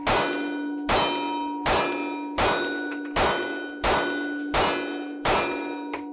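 Eight 9 mm pistol rounds striking a steel target in quick succession, about three-quarters of a second apart. Each hit rings out, the ring carrying over into the next, and the steel keeps ringing and fading after the last.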